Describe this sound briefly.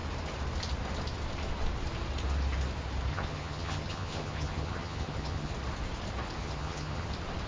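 Rain falling steadily, with sharp single drops striking now and then, and spells where it grows louder.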